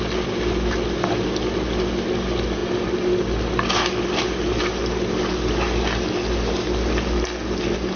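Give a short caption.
Chicken pieces and green peppers sizzling in oil and sauce in a wok, stirred with a wooden spatula that clicks and scrapes against the pan a few times. A steady low hum runs underneath.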